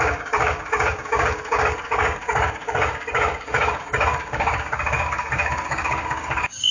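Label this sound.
tractor engine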